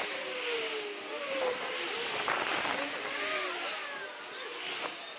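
A motor running, its pitch wandering up and down, under a loud rushing noise that swells and fades about once a second.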